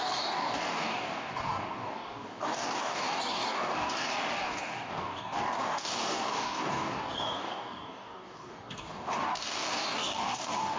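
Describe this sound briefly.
Racquetball rally: repeated sharp cracks of the ball striking racquets and the court walls, each ringing in the enclosed court. Sneakers squeak briefly on the hardwood floor.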